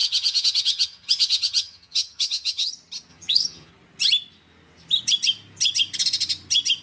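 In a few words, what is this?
songbird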